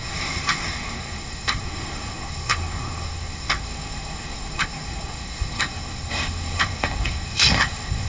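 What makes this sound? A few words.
clock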